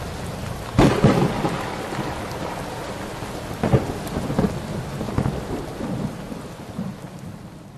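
Thunderstorm: steady rain with a loud thunderclap about a second in and another crack near four seconds, rumbling on and fading out at the end.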